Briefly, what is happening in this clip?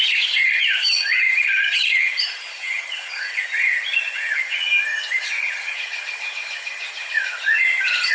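Small birds chirping and chattering in quick, high-pitched calls, coming in three busy spells with quieter gaps between.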